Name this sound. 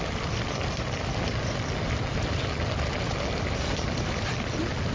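simmering wok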